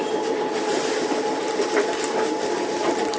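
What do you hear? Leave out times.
Randen Mobo 21 tram heard from inside the car as it runs and slows.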